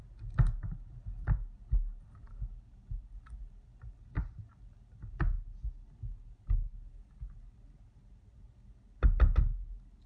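Spatula scraping and knocking against the inside of a crock pot as cooked soap batter is scraped out, in irregular scrapes and taps, with a quick run of three or four sharper knocks near the end.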